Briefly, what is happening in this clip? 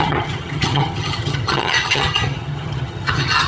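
Serrated knife sawing through a crisp toasted sandwich and scraping and clinking on a ceramic plate, in a series of short separate strokes and knocks.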